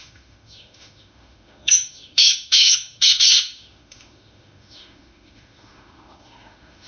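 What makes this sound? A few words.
black francolin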